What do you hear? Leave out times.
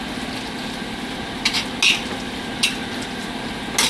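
A utensil stirring ground beef and condensed soup in a stainless steel skillet, knocking and scraping against the pan in several sharp clinks.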